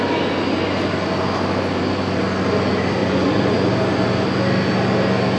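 Steady rushing noise with a low, even hum, typical of indoor machinery such as ventilation fans and refrigeration.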